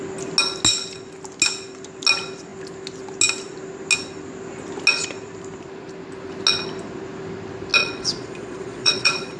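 Sharp ringing clinks against a glass mixing bowl, about a dozen at uneven intervals, as hands toss pieces of hilsa fish in it. A steady hum runs underneath.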